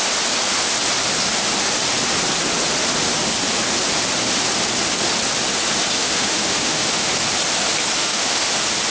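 Torrential rain pouring down in a dense, even hiss that holds steady throughout.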